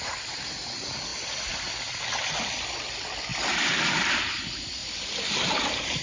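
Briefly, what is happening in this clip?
Small waves lapping and washing up onto a sandy shore of a calm sea, a soft steady hiss with several louder wash-ups.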